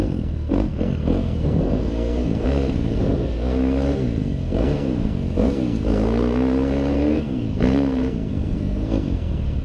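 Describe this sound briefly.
Dirt bike engine heard close up, its pitch climbing and dropping over and over as the rider accelerates, shifts and backs off along a dirt track, with scattered knocks and clatter from bumps.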